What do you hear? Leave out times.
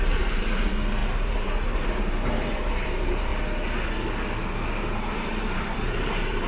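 Concrete mixer truck's diesel engine running close by: a steady engine drone whose pitch shifts a little over time, over a low rumble.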